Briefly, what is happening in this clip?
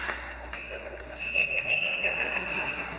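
A high, steady whistle tone blown in long held blasts.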